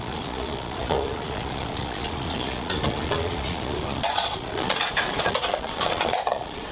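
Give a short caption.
Soba-shop kitchen work.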